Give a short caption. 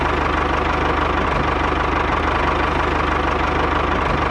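Tractor engine running steadily with a knocking rhythm.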